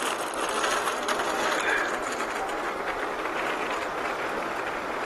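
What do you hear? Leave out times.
Outdoor promenade ambience: indistinct chatter of passers-by over a steady background hiss, with a few faint scattered ticks.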